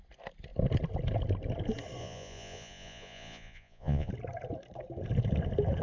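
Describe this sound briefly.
Scuba diver breathing through a regulator underwater.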